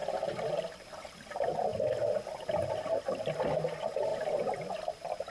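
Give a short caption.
Muffled underwater water noise picked up by a camera submerged in a swimming pool: a fluctuating gurgling rush that surges and dips.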